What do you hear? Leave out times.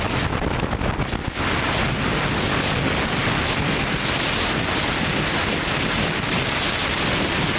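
Steady wind rush on the camera microphone of a KTM 690 Duke R under way on a gravel road, mixed with the motorcycle's single-cylinder engine and tyre noise.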